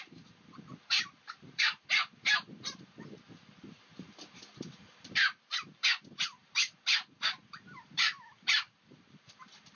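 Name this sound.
dog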